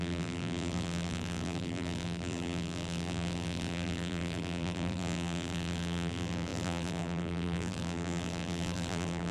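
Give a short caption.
Riding lawn mower engine running steadily and loud, heard close up from the driver's seat, as the modified derby mower drives across the arena.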